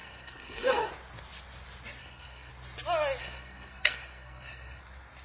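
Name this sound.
human voice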